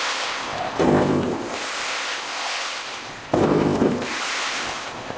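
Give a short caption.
Barrage of aerial fireworks going off overhead: a dense, unbroken run of bangs, pops and crackling.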